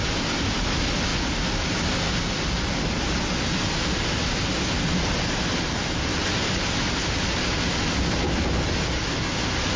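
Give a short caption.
Steady, loud rushing noise of a Metro-North electric commuter train running at speed, heard from on board.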